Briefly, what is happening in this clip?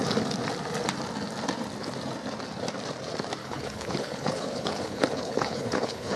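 Longboard wheels rolling fast over a rough, gritty tarmac lane: a steady rumble with many small clicks and crackles from grit and cracks under the wheels.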